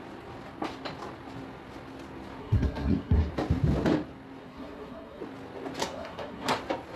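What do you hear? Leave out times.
Plastic refrigerator shelf and food packages being put back into the fridge: scattered knocks and clicks of plastic with rustling packaging, in several short bursts.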